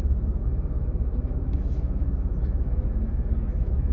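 Steady low rumble of the 2021 Ford Bronco Wildtrak's engine, heard from inside its cab.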